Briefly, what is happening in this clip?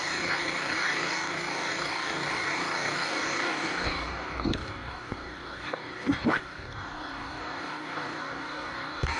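High-pressure washer running, its jet hissing onto bluestone over a steady pump hum.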